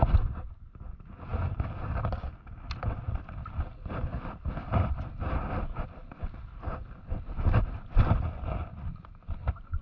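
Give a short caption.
Shallow seawater sloshing and splashing around a person wading, in irregular surges.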